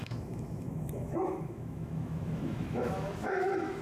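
A dog barks a few short times.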